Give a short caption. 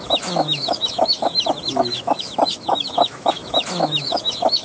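Newly hatched desi chicks peeping rapidly and without pause.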